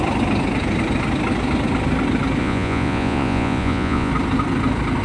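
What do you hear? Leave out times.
Scania K410 coach's diesel engine idling steadily.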